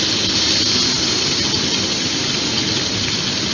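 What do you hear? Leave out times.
Z gauge model trains running on the layout: a steady high hiss and whine of the tiny motors and wheels on the rails.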